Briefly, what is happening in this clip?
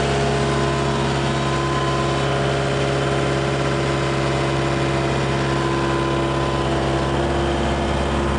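Case backhoe's diesel engine running steadily, its note shifting a few times as the machine is worked.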